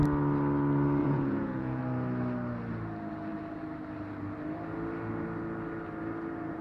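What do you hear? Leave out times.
A small boat's outboard motor running steadily.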